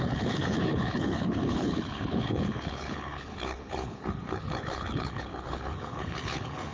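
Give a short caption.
Heavy diesel dump truck engine running with a steady drone and a faint whine that slowly drops in pitch, with a few brief thumps.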